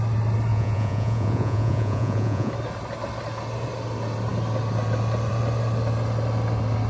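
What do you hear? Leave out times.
Heavy earthmoving machine's diesel engine running steadily with a deep drone.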